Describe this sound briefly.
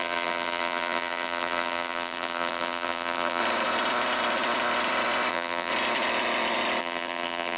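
OBR 57 cc twin-cylinder two-stroke engine of a 1/5-scale RC truck idling steadily.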